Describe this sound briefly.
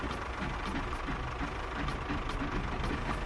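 Engine running steadily with a regular low knock, the motor of a mini tractor.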